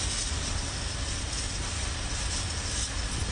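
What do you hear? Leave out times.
Freight train hauled by a PKP Cargo ET41 two-section electric locomotive passing, hopper wagons rolling by with a steady low rumble of wheels on rails.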